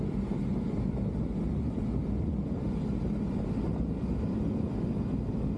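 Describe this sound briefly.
Triumph Tiger motorcycle riding at a steady pace.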